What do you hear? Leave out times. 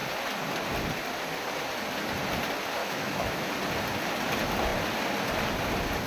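Heavy tropical-storm rain pouring steadily, with strong wind gusting through the trees. Irregular low rumbles of wind buffeting the microphone come and go.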